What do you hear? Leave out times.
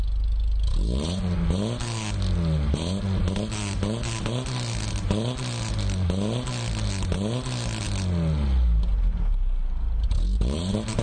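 Opel Calibra 2.0-litre four-cylinder exhaust heard close to the tailpipe, running with a steady low rumble.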